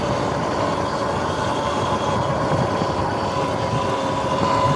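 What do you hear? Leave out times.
Sur-Ron X electric dirt bike, freshly tuned and cleaned, whining steadily as it is ridden.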